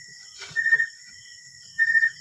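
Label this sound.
insect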